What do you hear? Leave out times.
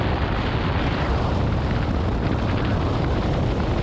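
Steady, loud wind rush and low rumble on the microphone of a camera mounted on a motorcycle riding at road speed.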